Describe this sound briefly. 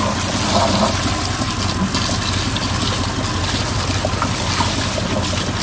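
Indmar MCX 350 V8 inboard engine of a MasterCraft wakeboard boat idling steadily, running on water drawn from a bucket through a hose while being flushed for winterizing.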